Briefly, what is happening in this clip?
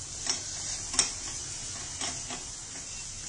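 A spatula scrapes and taps against a kadai as a thick ground spice paste is stirred and roasted in ghee, with a light sizzle underneath.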